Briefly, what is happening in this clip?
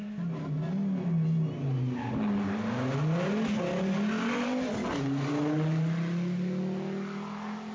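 Rally car engine revving hard on a loose dirt stage, the note climbing and dropping again and again as the car comes through and drives off.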